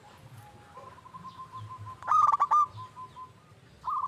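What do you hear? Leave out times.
Zebra dove (perkutut) singing.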